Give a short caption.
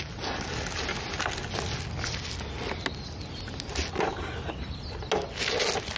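Plastic Bruder toy street sweeper being handled on concrete as its hopper is tipped, with scattered sharp clicks and rattles of plastic parts and of small granules spilling onto the ground.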